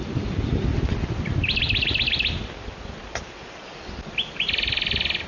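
A small songbird singing two short trilled phrases: first a run of about eight quick notes, then, after two lead-in notes, a faster, denser trill lasting about a second. A low rumble sits under the first half, and there is a single sharp click about halfway through.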